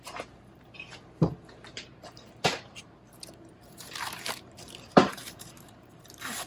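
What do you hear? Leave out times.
Spoon mashing avocado in a bowl for guacamole: irregular knocks and scrapes of the spoon against the bowl.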